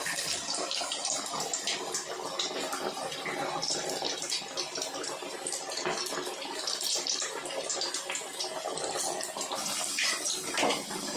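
Chicken vadas (minced chicken masala patties) deep-frying in hot oil: a steady sizzle with many small crackles.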